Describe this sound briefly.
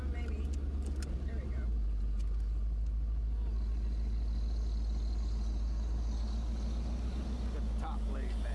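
1990 Chevrolet Corvette's V8 engine running with a pulsing low exhaust note, heard from the open convertible cabin.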